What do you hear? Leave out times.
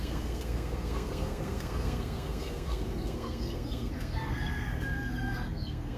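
Chickens calling.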